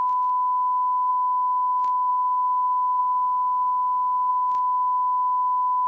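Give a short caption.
Steady 1 kHz sine test tone recorded on a VHS tape, one unchanging pitch.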